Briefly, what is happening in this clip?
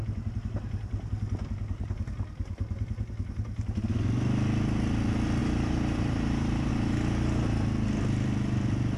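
Off-road vehicle engine running loud, revving up and holding in two long pulls.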